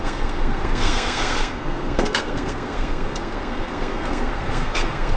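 Steady workshop background noise with scattered light metallic clinks and ticks, and a short hiss about half a second in.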